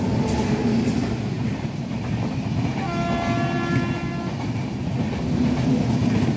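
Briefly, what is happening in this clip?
An approaching Indian Railways electric locomotive sounds its horn.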